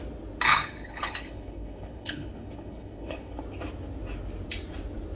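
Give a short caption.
Eating by hand at a table: scattered light clicks and taps of fingers and food against a plate.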